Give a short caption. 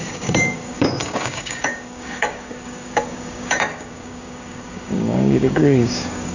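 Steel tubing knocking and clinking against a steel frame and workbench as a freshly bent tube is handled: a scattering of separate metallic clanks.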